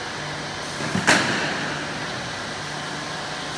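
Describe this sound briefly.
Pneumatic welding machine for PE sprinkler-irrigation pipe working through its cycle over a steady workshop drone.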